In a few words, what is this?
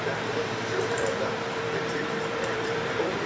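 computer mouse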